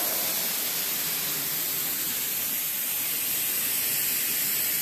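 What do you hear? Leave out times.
Hot air PVC vinyl welder running, with a steady rush and hiss of hot air.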